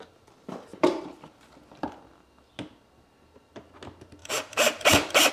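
Cordless drill driving a screw through a washer into a plastic bumper bracket in short repeated bursts, about five a second, near the end. Before that, hands handle the plastic parts with scattered clicks and rubs.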